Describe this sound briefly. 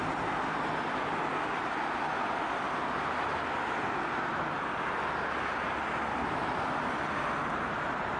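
Boeing 767-300ER's twin CF6-80 turbofan engines running at taxi power, a steady jet rumble and hiss.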